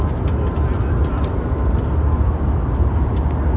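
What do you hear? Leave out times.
Steady low outdoor background rumble, with a few faint ticks scattered through it.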